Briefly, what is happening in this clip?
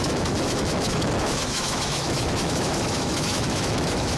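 Loud, steady wind noise rushing over a phone's microphone on a moving go-kart, mixed with the kart's running.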